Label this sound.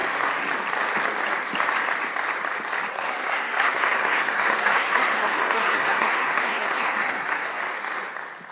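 applause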